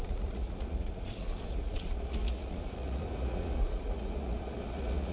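Jeep Grand Cherokee Overland driving slowly over a dirt off-road trail, heard inside the cabin: a steady low rumble from the drivetrain and tyres, with a few light clicks and knocks a second or two in.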